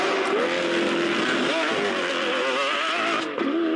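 Lamborghini Aventador's V12 engine revving, its pitch wavering up and down. Near the end the pitch rises steadily as the car accelerates.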